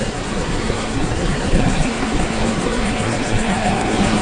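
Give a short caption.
Steady rushing outdoor ambience.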